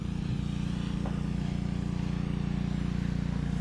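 Small gasoline engine of a pressure washer running steadily at a constant speed.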